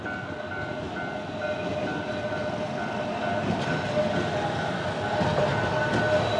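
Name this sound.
level crossing, train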